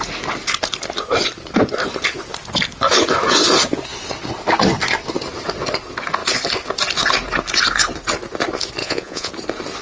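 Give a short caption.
A person biting and chewing food close to a clip-on microphone, with crunching.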